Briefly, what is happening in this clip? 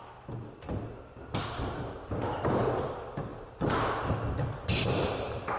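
Badminton rally.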